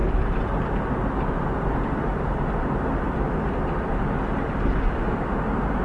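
Steady road and wind noise of a van driving at freeway speed.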